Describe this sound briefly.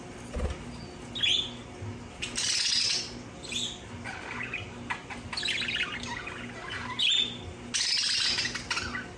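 Budgerigars chirping and squawking in scattered bursts of high-pitched chatter, with a few brief low thumps.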